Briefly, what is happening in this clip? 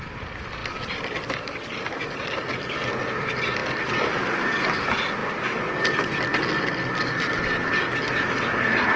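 Skateboard wheels rolling and rumbling over a concrete bridge path, with frequent small clicks and rattles from the board.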